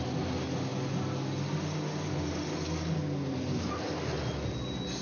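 Old cargo truck's engine running as the truck drives along: a low steady drone that shifts a little in pitch.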